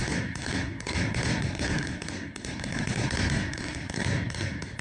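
Fireworks crackling: dense runs of rapid pops, in several bursts with short breaks between them.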